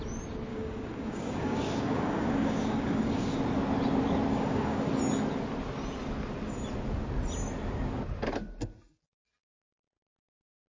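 Outdoor ambience of steady background noise with birds chirping now and then over a low, steady hum. About eight seconds in come two or three sharp knocks, then dead silence.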